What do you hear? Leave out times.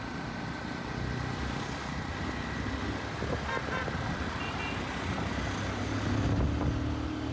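Motorcycle being ridden in city traffic.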